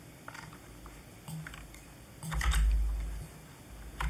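Computer keyboard typing: a few faint keystrokes, then a short burst of key presses a little past halfway, with near silence in between.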